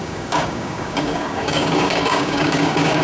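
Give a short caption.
A single sharp click.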